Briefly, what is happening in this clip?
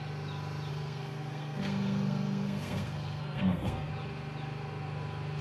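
Paper plate making machine humming steadily.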